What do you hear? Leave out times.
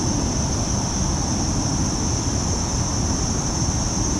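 A faint insect chorus: one steady, high-pitched drone, over a low rumble.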